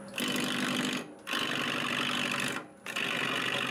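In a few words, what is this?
wood lathe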